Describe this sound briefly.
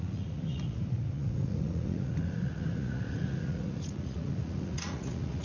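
Steady low motor rumble in the background.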